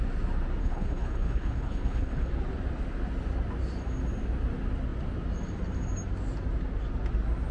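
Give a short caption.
Steady city road traffic: a continuous low rumble of cars and buses going by.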